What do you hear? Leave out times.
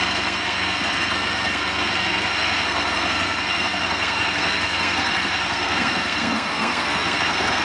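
Honda ST1300 Pan European's V4 engine running steadily at idle.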